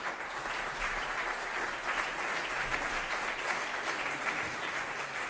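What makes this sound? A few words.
audience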